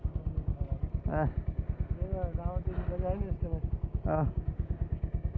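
Motorcycle engine idling with a steady, even low pulse.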